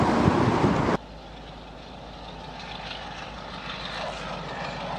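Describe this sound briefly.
Steam locomotive 45596 hauling a train of coaches past at speed, with a loud rushing clatter of wheels on the rails and a diesel locomotive on the rear.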